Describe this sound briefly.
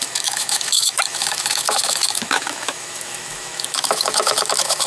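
Quick clicks and small rattles in several bursts, from hands working parts and wiring into place inside a speaker cabinet during reassembly.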